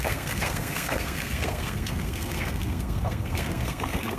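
Water splashing and sloshing in short irregular bursts, over a steady low rumble of wind on the microphone.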